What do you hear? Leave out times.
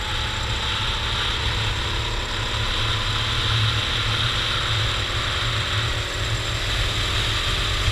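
Racing kart engine under load.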